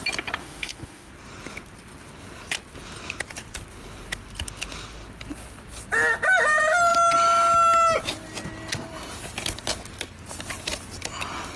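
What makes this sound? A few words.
rooster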